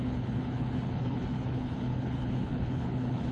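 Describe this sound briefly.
Single-engine light aircraft's engine and propeller running with a steady low drone, heard from inside the cabin during the climb to jump altitude.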